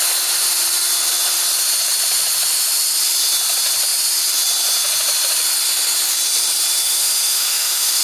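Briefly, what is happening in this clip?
Cordless drill running steadily as it drills out the hole of a metal washer clamped in a vise, enlarging it so a hose connector will sit flush.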